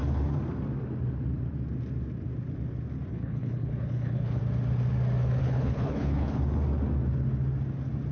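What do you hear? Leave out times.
A convoy of tracked armoured vehicles, Warrior infantry fighting vehicles, drives past with a steady diesel engine drone and track noise. The sound swells several times as each vehicle passes.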